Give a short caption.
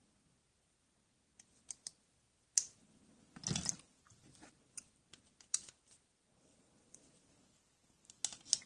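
Hard plastic pieces of a Black & Decker toy tool set being handled: scattered clicks and clacks as a toy wrench, plastic bolts and nuts knock together.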